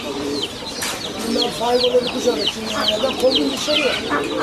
Epitomizing the citys density are these birds, squeezed into cages. There are chicken, chicks, geese, pidgeons, parakeets and partridges, not for ornithological pleasure alone...